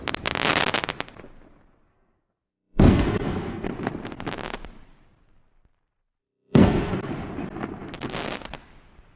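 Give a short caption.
Fireworks exploding one after another.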